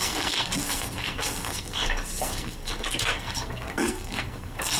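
A person slurping and chewing a mouthful of pho rice noodles with broth: irregular, wet mouth sounds.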